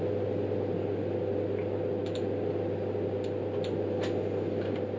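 A handful of sharp clicks from equipment controls being worked to raise the test signal's frequency, over a steady low hum.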